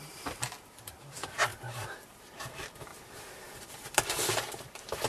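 Chalk rubble and sandbags being moved by hand: scattered scrapes, knocks and rustles, with a longer, louder rustling scrape about four seconds in.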